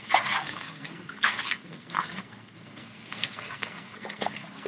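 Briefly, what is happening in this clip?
Water splashing in short bursts, several times over, with quieter trickling and dripping between them.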